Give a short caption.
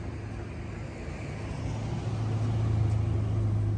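A car driving past on the street.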